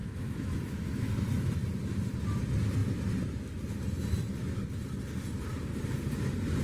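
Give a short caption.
A slow-moving CSX freight train's tank cars and boxcars rolling past: a steady low rumble and rattle of steel wheels on the rails, with a couple of brief higher scraping sounds late on.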